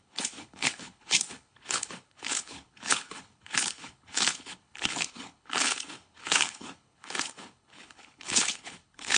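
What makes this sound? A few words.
slime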